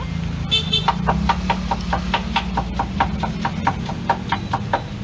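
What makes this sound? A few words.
cookware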